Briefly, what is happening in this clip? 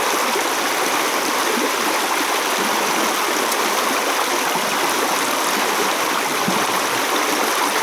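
Shallow river rushing steadily over stones.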